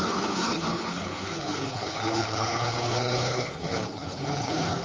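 Several race cars' engines running together around a figure-8 track, their pitch rising and falling as the drivers accelerate and lift off.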